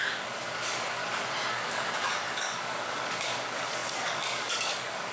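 Steady rushing restaurant background noise, like a ventilation fan, with a few light clinks of metal utensils and dishes scattered through it.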